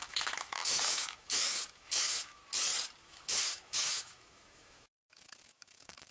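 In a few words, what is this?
spray can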